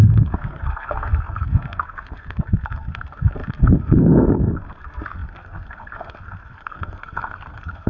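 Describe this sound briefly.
Muffled underwater sound picked up by a submerged camera: low surges of rushing, sloshing water that swell several times.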